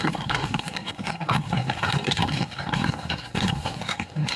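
Screwdriver backing out the small Torx screws from the plastic back of a Tesla Model Y wireless charger: irregular sharp clicks and taps, with the tool and loose screws knocking on a wooden workbench.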